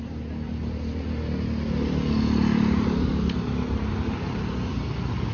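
Motor vehicle engine running steadily with road noise, getting louder about one and a half to two and a half seconds in, with a short click near the start.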